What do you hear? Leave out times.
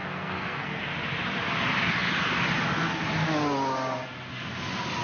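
A string of cars driving past at speed one after another, each engine note swelling and fading as it passes.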